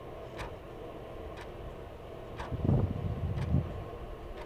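A timer ticking about once a second over the steady rush of an electric fan, with a couple of dull low thumps about three seconds in.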